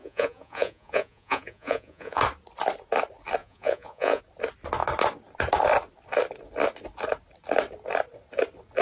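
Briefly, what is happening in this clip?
Close-miked chewing of a mouthful of chalk.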